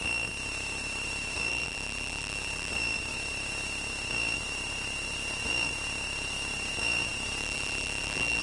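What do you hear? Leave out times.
Steady in-flight cabin noise of a Cessna 162 Skycatcher, its four-cylinder Continental O-200 engine and the airflow making an even drone.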